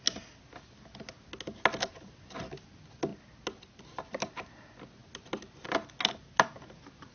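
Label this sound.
loom hook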